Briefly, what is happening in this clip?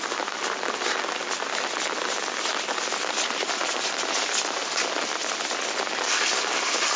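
Steady rain falling, an even hiss dotted with many small ticks of drops landing close by.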